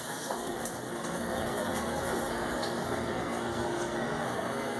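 Commercial dishwasher running with its door open, its interlock fooled by a magnet: the wash pump runs steadily with a low hum while hot wash water sprays out of the open machine.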